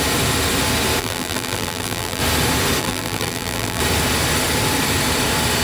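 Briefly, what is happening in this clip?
Large band sawmill sawing a big log as the carriage feeds it through the blade: a loud, steady hiss with high, even tones that holds without a break.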